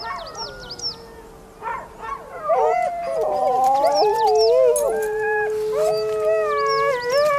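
Several huskies howling together in long, overlapping held notes, with short high yips and whines in between: sled dogs restless and eager to run.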